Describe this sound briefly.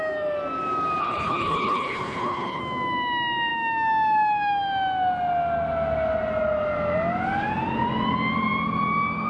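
Fire truck sirens on a convoy of responding fire apparatus.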